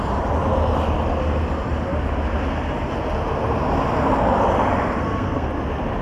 Советский район, Нижний Новгород, Нижегородская область, Россия - street sound